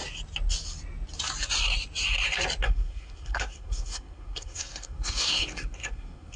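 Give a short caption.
Paper pages of an old poetry album being turned by hand: a series of dry paper rustles with a few short, sharp page flicks in between.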